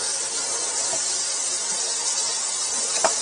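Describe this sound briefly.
Steady hiss of tap water running down a sink drain.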